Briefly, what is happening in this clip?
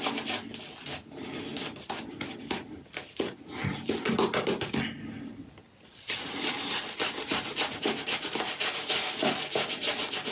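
Apshave Cashmere shaving brush scrubbing and swirling shaving-soap lather on a bearded face, a quick, continuous bristly rubbing while building the lather.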